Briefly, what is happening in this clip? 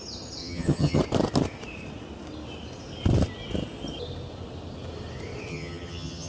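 Songbirds singing in woodland.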